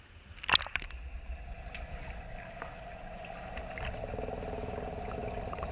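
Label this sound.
pool water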